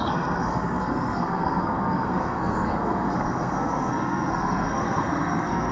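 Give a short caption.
A steady low drone that does not change, which the uploader documents as a disorientating low-frequency noise, with small birds chirping faintly over it throughout.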